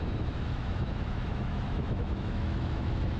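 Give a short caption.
Steady wind buffeting the microphone over the rumble of a moving off-road vehicle.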